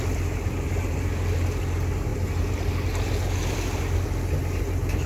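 Steady wind noise buffeting the microphone over the wash of sea water along a sailing yacht's hull while under way.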